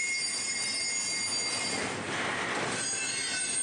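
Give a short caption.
A freight train's flatcars, loaded with highway trailers, rolling past.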